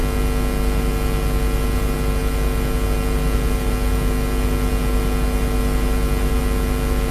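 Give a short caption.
Steady electrical hum under a faint hiss: a low rumble and a few constant tones, unchanging throughout with no other events.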